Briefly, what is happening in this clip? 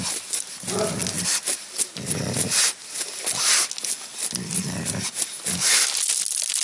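Doberman growling at a curled-up hedgehog in a dozen short, low bouts, with paws crunching on gravel between them.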